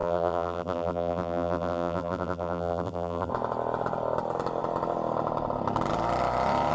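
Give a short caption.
McCulloch Pro Mac 700 two-stroke chainsaw running hard.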